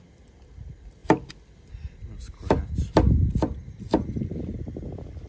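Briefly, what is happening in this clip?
A series of about ten sharp, irregular knocks and taps.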